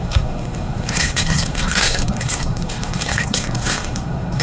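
Trading card pack wrapper crinkling and tearing as it is opened: a run of short rustles starting about a second in, loudest about two seconds in.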